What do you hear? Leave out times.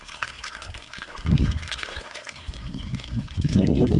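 Water pouring steadily from a pipe spout and splashing into a metal bowl and a brass basin as grain is rinsed under the stream.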